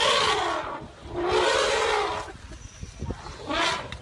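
African elephant trumpeting: two loud, long, rough calls, then a shorter one near the end.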